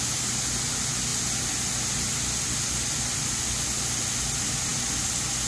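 Automated high-pressure misting nozzles spraying fine mist, a steady hiss with a low steady hum beneath it.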